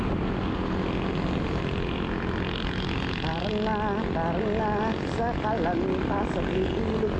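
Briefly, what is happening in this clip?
Small motorcycle's engine running on the move, its note shifting up and down with the throttle, over road and wind noise.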